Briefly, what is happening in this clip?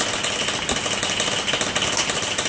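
HO-scale model trains running on an analogue layout: a steady mechanical whir with a faint whine and many quick clicks, as from wheels passing over rail joints.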